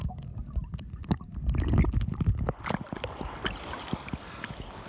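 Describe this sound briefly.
Churning sea water heard underwater: a dense, muffled low rumble with gurgling and scattered knocks and splashes.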